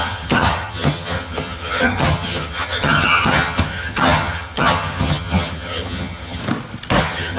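MMA-gloved fists punching down into a heavy bag lying on a mat, ground-and-pound strikes landing as irregular hard thuds, about one or two a second.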